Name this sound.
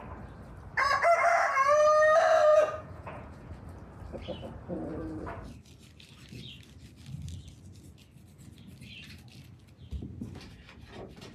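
rooster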